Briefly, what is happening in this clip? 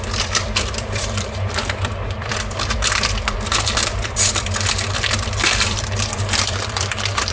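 Paper wrappers of Lemona vitamin C powder sticks being peeled, torn open and crumpled by hand: a continuous run of irregular crinkles and crackles, over a faint steady low hum.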